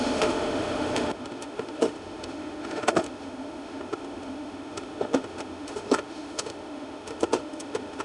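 Sharp plastic clicks and taps, about half a dozen spread out over several seconds, as gooseneck grow lights are snapped into the plastic humidity domes of seed trays, with the power cords rattling lightly between them. A steady background hum cuts off about a second in.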